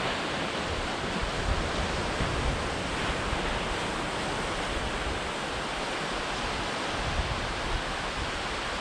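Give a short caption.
Small waves breaking and washing on a flat sandy beach, a steady surf hiss.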